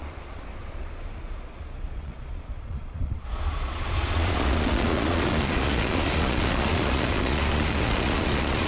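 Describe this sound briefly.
Shinkansen bullet train passing non-stop through a station at high speed.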